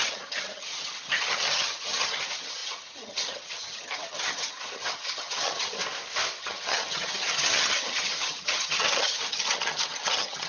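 Pug puppy ripping and shaking newspaper and glossy paper flyers: paper crinkling and tearing in quick, irregular rustles.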